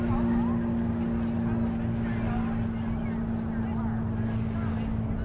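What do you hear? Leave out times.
A motorboat engine running steadily on the water, a low even hum that neither rises nor falls, with scattered voices of people on the beach behind it.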